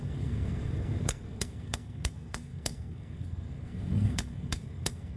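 Hammer striking metal in quick taps, about three a second, in a run of six and then a run of four, over a steady low rumble. The hammer is knocking a pipe into its fitting on the truck, and the pipe is hard to get in.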